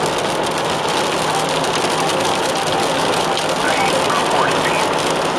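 Steady rushing road noise of a car at highway speed on wet pavement in rain, heard from inside the car: tyres hissing on the wet road with rain on the car.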